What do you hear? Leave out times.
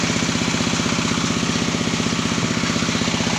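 Corn cracking machine running, a loud steady mechanical rattle and drone as maize kernels are broken into grits.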